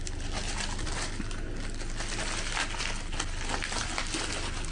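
Clear plastic packaging bag crinkling and crackling as it is handled, in irregular sharp crackles, over a low steady hum.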